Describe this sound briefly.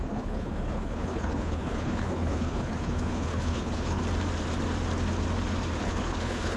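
Mazda BT-50 4WD ute driving on a dirt road: a steady low drone of engine and tyre noise mixed with wind.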